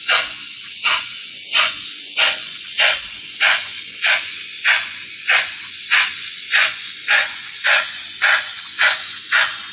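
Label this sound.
steam locomotive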